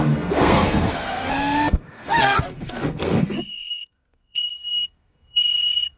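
FPV racing quadcopter's motors whining, the pitch swooping up and down with the throttle, cutting out about three and a half seconds in as the quad crashes into grass. Then the quad's onboard buzzer gives three evenly spaced short beeps, which the pilot suggests can be a failsafe (lost radio link).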